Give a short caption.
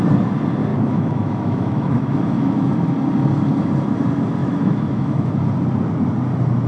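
A motorcycle riding along, with its engine and road noise heard from the rider's seat.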